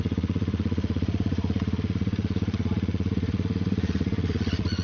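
Honda Rancher 420 ATV's single-cylinder engine running steadily, close up, with a rapid even pulse and no revving.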